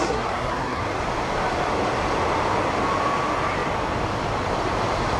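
Steady rushing outdoor ambience of wind and small waves washing onto a sandy beach, fading out quickly near the end.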